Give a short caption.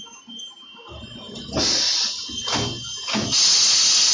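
Matsuura MC-500 machining centre's automatic tool changer swapping to tool 3.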